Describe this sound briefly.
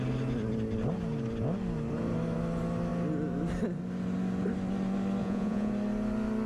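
Sport bike engine running at steady cruising revs.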